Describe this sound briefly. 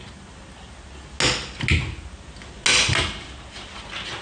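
Handheld metal single hole punch snapping through a paper card.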